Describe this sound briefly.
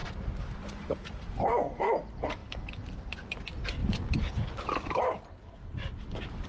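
Australian cattle dog giving a few short yelps.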